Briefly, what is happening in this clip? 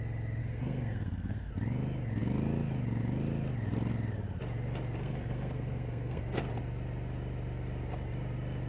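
Honda Africa Twin's parallel-twin engine running at low speed on a rough track, its note rising and falling with the throttle.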